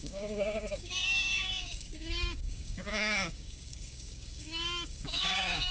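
Goats and sheep bleating: about six wavering calls under a second each, some low and some higher-pitched, from several animals with short gaps between.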